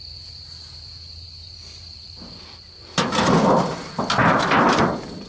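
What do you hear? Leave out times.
A steady, high-pitched insect chorus drones throughout.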